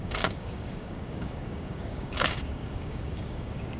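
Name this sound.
clicks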